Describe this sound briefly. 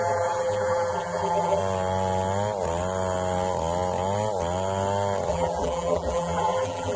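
Two-stroke petrol chainsaw ripping a teak log lengthwise, running under load at high throttle.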